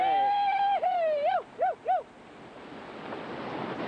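A person's loud, high whoop, held for about a second and wavering downward, then two short 'hoo' calls, over the steady rush of whitewater rapids. The rapids' noise dips briefly after the calls before returning.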